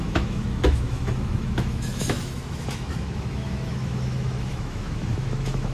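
Bus running: a steady low engine drone with scattered short knocks and rattles.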